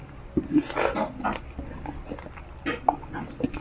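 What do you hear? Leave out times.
Close-miked biting, crunching and chewing as crispy fried pork and a long green chili are eaten by hand.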